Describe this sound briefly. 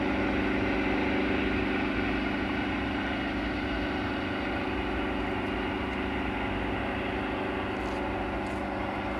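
Airbus A380's four Rolls-Royce Trent 900 turbofans running at taxi power as the airliner rolls past, a steady hum with a hiss above it, fading slightly.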